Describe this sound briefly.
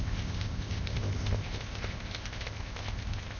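Rain falling in a forest, single drops ticking on leaves over a steady low rumble.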